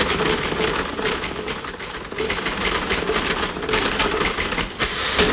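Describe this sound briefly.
Manual typewriters clattering in quick, irregular keystrokes over a steady hum.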